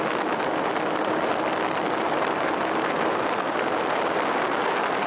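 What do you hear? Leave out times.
Onboard sound of a Parkzone T-28 electric model plane in flight: the Hobbyking motor on a 4S battery and propeller running under a steady rush of air over the camera.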